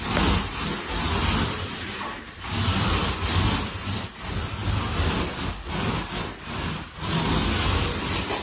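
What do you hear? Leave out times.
Paint roller rolling paint onto a wall in repeated up-and-down strokes: a faint, soft rubbing hiss that swells and fades with each stroke.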